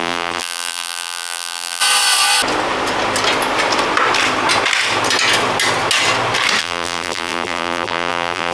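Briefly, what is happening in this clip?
Plaster and wooden framing being torn out around a vault-door frame.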